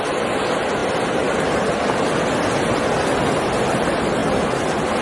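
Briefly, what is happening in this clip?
Storm surf on a rough sea: waves breaking and churning into foam, with strong wind, a steady dense rush of water.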